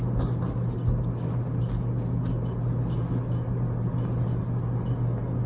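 Ceiling fan running with a steady low hum, with faint scattered light ticks and rustles of trading cards being handled.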